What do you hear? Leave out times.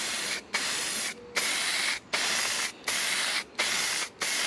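Aerosol can of clear coat spraying.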